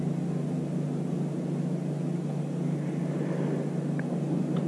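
Steady low hum and hiss of background room noise, with a few faint short ticks near the end.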